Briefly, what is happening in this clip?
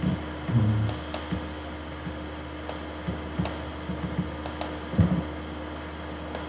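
Computer mouse clicking: several sharp clicks, some in quick pairs like double-clicks, over a steady low electrical hum, with a few soft low thumps.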